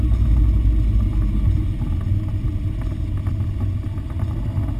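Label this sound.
vehicle engine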